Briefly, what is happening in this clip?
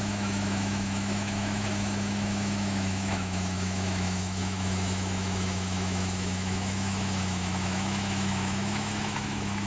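Komatsu PC300 hydraulic excavator's six-cylinder diesel engine running under load.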